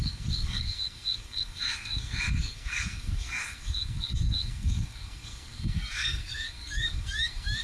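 Birds calling in the background: a steady run of high chirps, several harsh, caw-like calls, and a quick series of short whistled notes near the end, over a low, uneven rumble. The boxing kangaroos themselves are not heard.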